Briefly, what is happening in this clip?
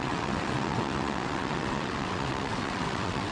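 A steady wash of beach surf and wind noise on the microphone, an even rush with no distinct events.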